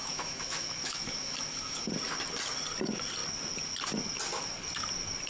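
Fingers picking through food on a plate: scattered light clicks and taps and a few short squeaks, over a steady high-pitched whine.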